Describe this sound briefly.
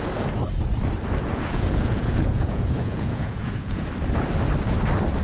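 Loud wind buffeting the microphone while skiing downhill at speed, with skis hissing and scraping over the snow in recurring bursts through the turns.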